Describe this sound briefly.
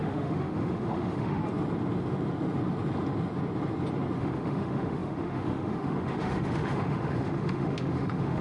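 Cabin noise inside a Boeing 747-400 landing.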